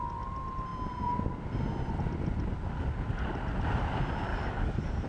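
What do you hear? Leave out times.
Airflow from a paraglider in flight rushing and buffeting over the microphone.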